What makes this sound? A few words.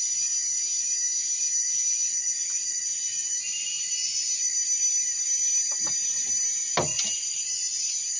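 insects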